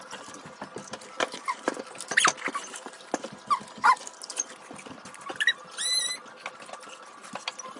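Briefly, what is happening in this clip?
Chewing and munching of snacks eaten by hand during an eating race, with many small clicks and knocks and a few short mouth and vocal noises.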